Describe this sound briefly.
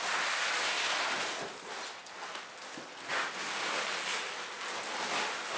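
Packaging being handled.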